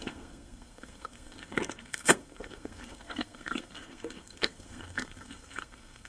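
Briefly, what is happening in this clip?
Close-miked chewing and biting of saucy seafood boil food: wet mouth sounds with irregular clicks and a few louder bites.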